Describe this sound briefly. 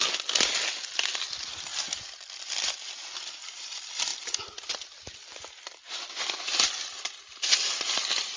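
Rustling and crackling of dry leaves, twigs and brush as someone moves through forest undergrowth, with many irregular sharp cracks.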